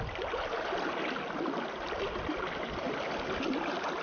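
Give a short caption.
Flowing river water, a steady rushing and gurgling, with low rumbles coming and going underneath.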